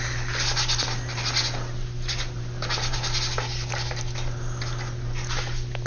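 Paintbrush loaded with gouache scrubbing across sketchbook paper in a series of short strokes, over a steady low hum.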